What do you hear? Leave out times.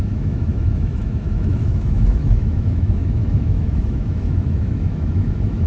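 Steady low rumble of a car in motion, heard from inside the cabin: engine and tyre noise on a rough road surface.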